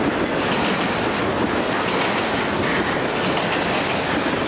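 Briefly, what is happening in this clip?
A BNSF double-stack container train rolls past at close range. The steel wheels of its well cars make a loud, steady rolling noise, with clacks over the rail joints.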